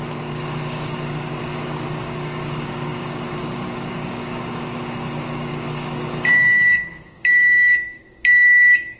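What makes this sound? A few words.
microwave oven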